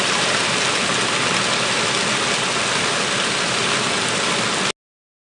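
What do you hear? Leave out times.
Heavy rain mixed with pea-sized hail pouring down in a steady, dense hiss.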